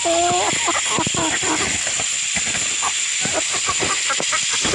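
A flock of chickens clucking softly as they forage, with one drawn-out call right at the start and quick short clucks through the rest.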